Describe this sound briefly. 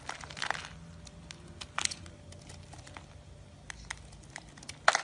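Utility-knife blade cutting into a dry, crumbly bar of soap: short crisp crunching and crackling bursts as pieces break away.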